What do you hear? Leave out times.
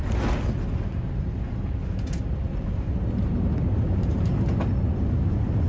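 Cabin noise of a Boeing 787-8 airliner on final approach: a steady low rumble of airflow and its Rolls-Royce Trent 1000 engines.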